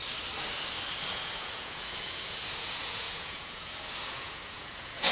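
Electric radio-controlled off-road buggies running laps, heard as a steady high hiss and whine of motors and tyres, with one sharp knock about five seconds in.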